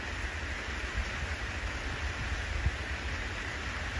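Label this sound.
rain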